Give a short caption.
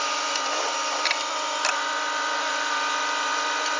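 A steady mechanical whine holding one fixed pitch, with a few faint clicks.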